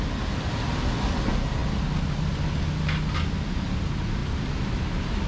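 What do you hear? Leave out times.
Steady road traffic noise from passing vehicles, with a few short sharp taps scattered through it.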